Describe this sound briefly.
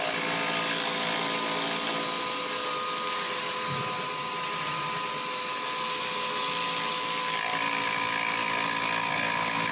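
Maya-600A CNC bridge polisher's spindle running, its tool grinding a wet stone slab: a loud, steady machine whine with several held tones over grinding noise.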